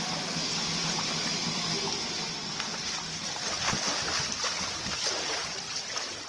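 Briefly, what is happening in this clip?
Water splashing and sloshing in a shallow pool, churned by a child crawling and pushing inside an inflatable water-walking ball.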